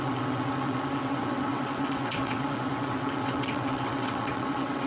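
Steady electrical hum of room tone, with a few faint, irregular clicks.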